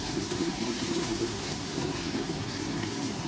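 Sliced onions frying in hot oil in a kadai, over a steady low mechanical hum.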